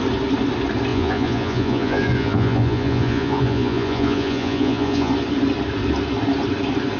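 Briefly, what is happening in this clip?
Samsung EcoBubble washing machine taking in water early in a cotton wash: a steady rush of water pouring through the detergent dispenser into the drum.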